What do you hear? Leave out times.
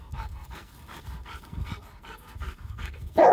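Rottweiler barking at a snake.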